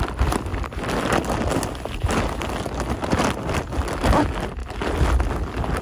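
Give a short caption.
Plastic bag of potting mix crinkling as it is tipped and shaken, with the potting mix pouring out of it.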